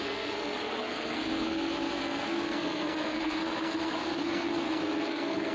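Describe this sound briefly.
A pack of INEX Legend race cars at speed, their Yamaha motorcycle engines running at high revs together in a dense, layered engine drone.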